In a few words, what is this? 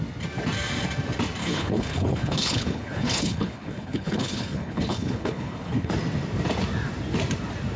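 train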